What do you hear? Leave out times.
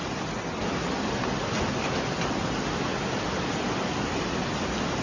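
Muddy floodwater rushing past in a fast torrent.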